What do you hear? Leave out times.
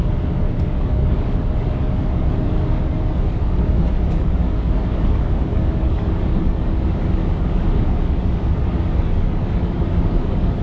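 Scania R410 truck's six-cylinder diesel engine running steadily on the road while pulling a loaded tanker, over a constant low rumble of road and tyre noise.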